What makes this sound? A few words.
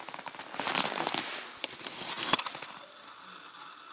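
footsteps in snow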